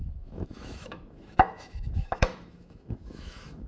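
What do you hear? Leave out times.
A wooden board and hand tools handled on a steel bandsaw table: a few sharp knocks and short scraping strokes, as a board is scored with a wheel marking gauge.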